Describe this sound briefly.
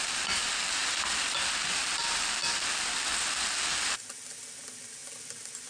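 Cabbage, onion and potato sizzling in oil in a frying pan while a wooden spoon stirs them, with scattered small clicks of the spoon.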